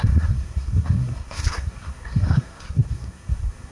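Irregular low thumps and rustles, several a second, with a brief hiss about one and a half seconds in: handling noise on a handheld camera's microphone as it pans.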